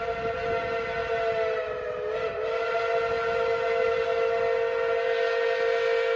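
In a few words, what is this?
steam locomotive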